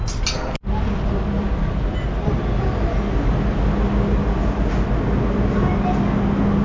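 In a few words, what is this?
funicular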